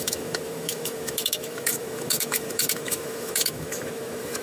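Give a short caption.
Metal drywall taping knife clicking and scraping against a mud pan and the ceiling while joint compound is spread.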